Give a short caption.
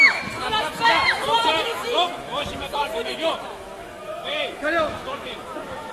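Overlapping voices and chatter in a large hall, with several people calling out at once and no single clear speaker.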